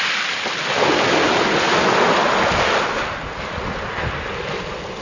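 Small waves breaking and washing up a shingle beach, a steady surf hiss that eases about three seconds in, with wind buffeting the microphone.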